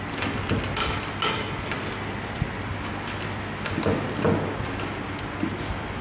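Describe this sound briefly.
Light handling sounds of a thin sheet being folded and pressed over the mouth of a glass cylinder as a makeshift stopper: soft crinkles and a few sharp little clicks.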